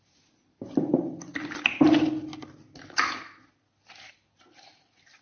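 Clear slime squelching and clicking as hands press and squeeze it, with wet pops of trapped air. The sound starts about half a second in and is loudest over the next three seconds, then thins to a few softer squelches.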